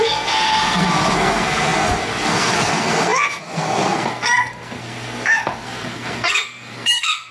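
Plastic wheels of a toddler's push-along ride-on toy car rolling over a tile floor, then a string of short high squeaks about once a second, with a quick cluster of them near the end.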